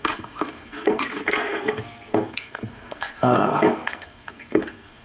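Handling noise from an old Acme fire alarm pull station: a string of sharp, irregularly spaced clicks and light knocks as its metal back plate and red plastic housing are turned over and tapped together.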